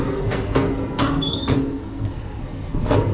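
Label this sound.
mountain coaster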